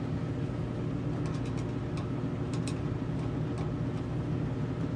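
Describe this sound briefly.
A steady low hum with several fixed tones, unchanging throughout. Over it, a few faint clicks of pliers and a screwdriver against the metal terminals of a well pump pressure switch as wires are fitted.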